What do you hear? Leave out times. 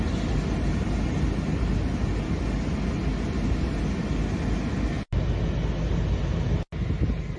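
4x4 vehicle's engine idling, heard from inside the cabin as a steady low rumble.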